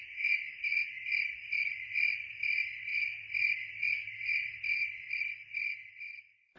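Cricket chirping in a steady, even rhythm of about two chirps a second, stopping near the end. A single sharp knock-like hit follows just before the end.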